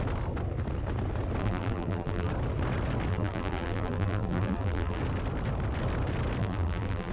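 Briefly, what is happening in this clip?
Triumph 900cc motorcycle running at riding speed, its engine mixed with a steady, loud rush of wind on the microphone.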